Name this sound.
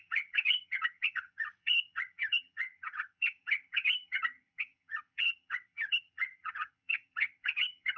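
bulbul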